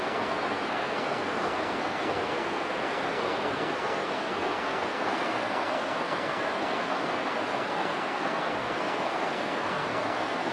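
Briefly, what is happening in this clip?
The Rur river rushing steadily over its rocky bed, a loud, even rush of water that does not change.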